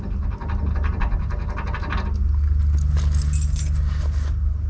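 A key rubbed rapidly back and forth over Testex replica tape stuck on sandblasted steel, burnishing the tape's foam pad into the blast profile, with fast scratchy strokes that stop about two seconds in. A bunch of keys then jingles briefly as they are put away, over a low steady hum.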